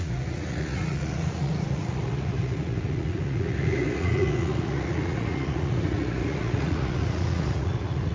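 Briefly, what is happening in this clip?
Road traffic passing by: cars and motorbikes driving along the street, a continuous low engine and tyre rumble that swells a little as vehicles come close.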